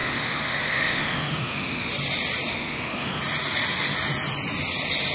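Stick vacuum running with its crevice tool drawing air along the seam between upholstered seats: a steady, loud rushing hiss.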